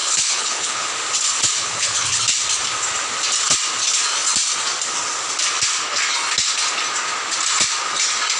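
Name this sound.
handloom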